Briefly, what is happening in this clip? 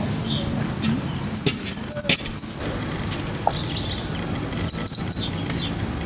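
Songbird calls.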